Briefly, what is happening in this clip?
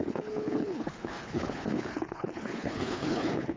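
Footsteps crunching over thin, patchy snow, with the knocks and rubbing of a handheld camera carried while walking.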